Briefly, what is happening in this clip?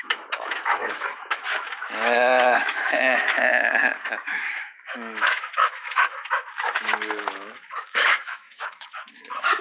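Dogs panting and licking close to the microphone, with indistinct vocal sounds throughout.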